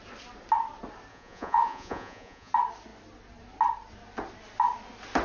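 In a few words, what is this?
ping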